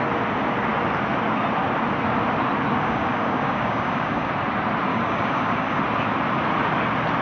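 Steady outdoor road traffic noise, an even wash with no single vehicle standing out. A single sharp click sounds near the end.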